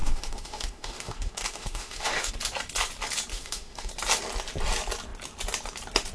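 Foil wrapper of a Yu-Gi-Oh booster pack crinkling irregularly as it is torn open by hand, with one sharp click a little before the end.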